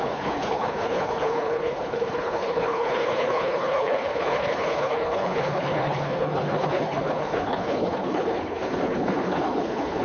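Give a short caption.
Interior of a Tobu 50000-series electric train's motor car pulling away and running at speed: the traction motors whine with a rising pitch as it accelerates, over a steady rumble of wheels on rail with some rail-joint clatter.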